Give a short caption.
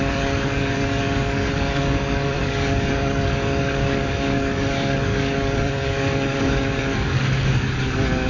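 Triumph Street Triple's 675 cc inline-three engine running at steady revs while riding, its note holding nearly constant over a steady rush of noise.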